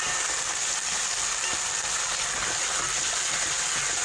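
Chopped onion, tomato and green chillies sizzling in hot oil in a stainless steel pan while a steel spoon stirs them, with a few clicks of the spoon against the pan. The steady sizzle is the sautéing stage, with the onion and tomato softening.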